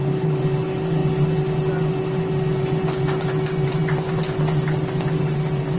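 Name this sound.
machine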